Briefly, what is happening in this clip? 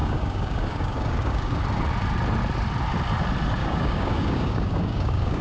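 Royal Enfield Himalayan's single-cylinder engine running while riding through city traffic, under heavy low wind rumble on the camera's built-in microphone.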